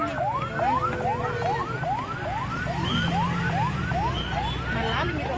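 Ambulance siren sounding in a fast yelp: short rising wails repeating about two to three times a second, over a low rumble.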